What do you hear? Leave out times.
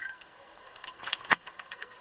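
Scattered light clicks and knocks.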